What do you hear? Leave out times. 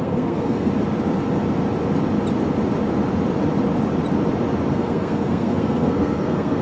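Steady roar of jet airliner cabin noise during the approach descent, engines and airflow with a constant hum.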